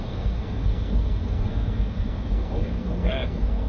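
Subaru BRZ's flat-four engine and road noise heard from inside the cabin as the manual car pulls away and gets under way, a loud, steady low rumble. A brief voice cuts in near the end.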